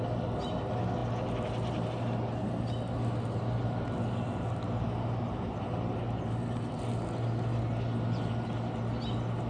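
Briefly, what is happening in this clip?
Harbour ambience.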